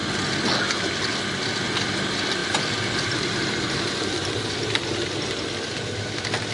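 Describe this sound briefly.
Power-driven sugarcane crusher running steadily, its drive making a constant mechanical drone with a steady whine as cane is fed between the rollers to press out juice.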